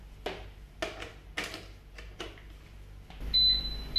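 Ultenic air fryer's control panel beeping as its buttons are pressed to set the preheat: two high beeps near the end, after a few light clicks of the plug and cable being handled.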